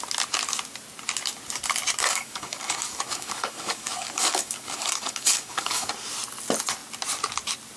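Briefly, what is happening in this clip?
Cardboard toy box being handled and opened, with its paper instruction sheet and plastic bag of parts crinkling and rustling, and many small taps and clicks.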